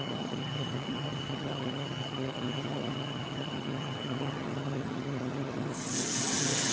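Double-deck electric suburban train standing at a platform, its equipment giving a steady pulsing hum with a thin high whine that stops a little before five seconds in. About six seconds in, a sudden loud hiss of air starts and keeps going.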